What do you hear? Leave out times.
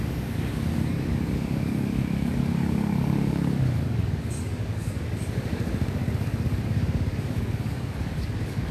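A road vehicle's engine passing by.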